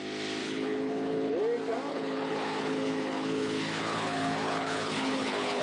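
Race truck engine running hard at steady high revs, with a short rising rev about one and a half seconds in.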